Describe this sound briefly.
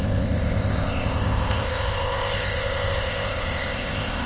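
Outdoor air-conditioning condensing unit running: a steady low hum with a buzz.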